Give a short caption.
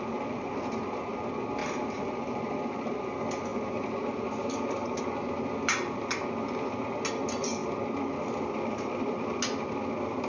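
Butterfly Rapid table-top wet grinder running steadily, its stones grinding soaked rice into idli batter; it runs well since a broken bearing was replaced.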